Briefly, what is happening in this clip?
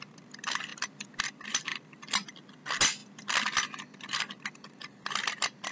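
Plastic 3×3 Rubik's Cube layers being twisted rapidly by hand, one quick clacking turn after another as the same four-move sequence is repeated.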